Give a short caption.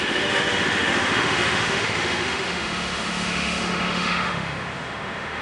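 Road traffic ambience: trucks and other vehicles running in a steady rumble.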